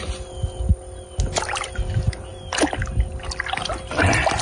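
Water splashing and dripping in an ice-fishing hole as a hooked bass is reeled up and lifted out, among scattered clicks and rustles from the spinning reel and handling. The splashing is loudest about four seconds in.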